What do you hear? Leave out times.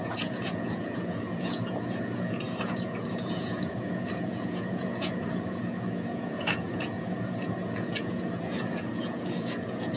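Someone eating by hand from a plate: scattered small clicks and smacks over a steady low hum.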